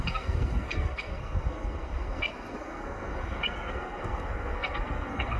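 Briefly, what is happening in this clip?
Birds calling: about a dozen short pitched calls at irregular intervals.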